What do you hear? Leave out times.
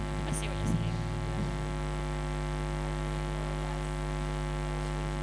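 Loud, steady electrical mains hum, a buzzing drone with many overtones that stays unchanged throughout.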